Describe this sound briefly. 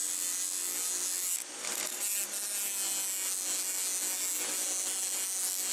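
Small high-speed rotary tool with a cleaning wheel scrubbing old gasket sealant off the intake port face of a 1987 Suzuki GS450 cylinder head: a steady motor whine with a harsh scratching hiss.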